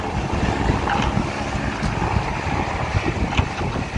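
Wind buffeting the microphone in irregular gusts over the rush and splash of choppy water around a boat.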